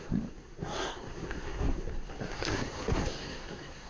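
Scattered knocks and clicks of fishing gear being handled aboard a kayak, with the loudest knock about three seconds in.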